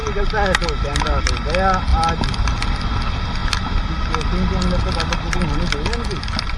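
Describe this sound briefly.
Motorbike riding through rain: steady wind and road rumble with the engine running underneath, and scattered sharp ticks of raindrops striking the camera. A voice talks over it in several stretches.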